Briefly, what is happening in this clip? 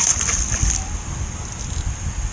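Wind rumbling on the microphone.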